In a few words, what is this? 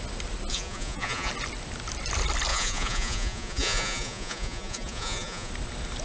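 water splashing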